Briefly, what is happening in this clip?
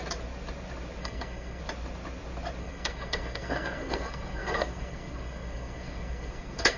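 Scattered light clicks and scrapes of a small stringing tool and dial cord working against a radio's metal chassis and dial drum.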